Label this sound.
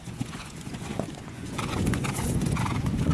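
horse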